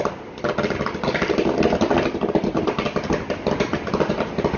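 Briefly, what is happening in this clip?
Manhole fire, underground electrical cables burning and jetting flame with a rough, continuous sputtering and crackling.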